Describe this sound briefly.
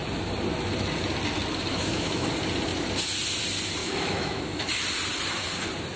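Automatic sack-filling machine running steadily.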